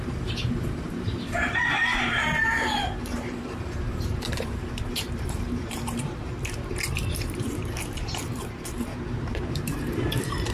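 A rooster crows once, about one and a half seconds in, the loudest sound here. Around it, close-up mouth sounds of eating with the hands: chewing and wet smacks with many small clicks.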